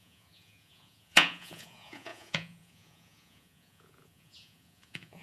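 Kitchen knife chopping through cheese onto a wooden cutting board: one sharp knock about one and a half seconds in, two lighter knocks about a second later, and a couple of faint clicks near the end.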